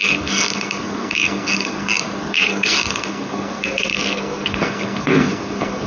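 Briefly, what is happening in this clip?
Stiff quilling-paper ring panels handled and pressed together on a tabletop: a run of short crackling clicks and rustles.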